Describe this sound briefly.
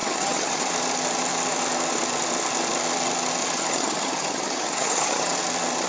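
Singer 20U industrial zig-zag sewing machine running fast and steady, stitching satin-stitch embroidery.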